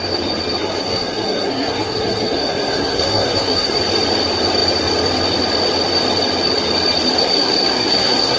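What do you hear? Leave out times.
Saemaeul-ho passenger cars rolling past at a station platform.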